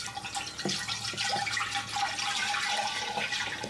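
Cranberry-pineapple juice pouring from a plastic jug into a large glass drink dispenser: a steady stream splashing into the liquid already inside.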